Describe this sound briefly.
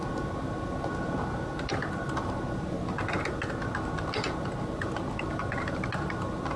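Typing on a computer keyboard as a terminal command is entered.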